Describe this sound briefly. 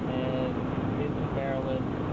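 Steady drone inside a moving car's cabin: engine and road noise, with air rushing from an air-conditioning vent right beside the microphone.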